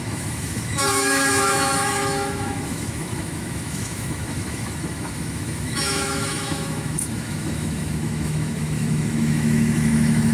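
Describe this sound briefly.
Passenger train passing with a steady rumble.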